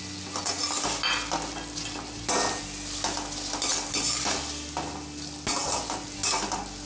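Perforated steel ladle scraping and knocking against a steel kadai as potato cubes are stirred through a thick sauce, in irregular strokes about once a second, over a steady sizzle.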